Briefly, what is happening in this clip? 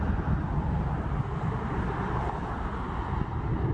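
Boeing 737 jet airliner's two turbofan engines at takeoff power through the takeoff roll and climb-out.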